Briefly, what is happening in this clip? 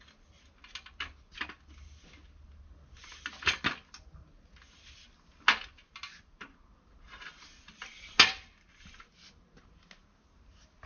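Irregular clicking and scraping of hard objects being handled, with three louder sharp clacks spread through.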